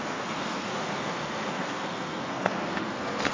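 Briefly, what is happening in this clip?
Steady rush of ocean surf breaking on a rocky shore.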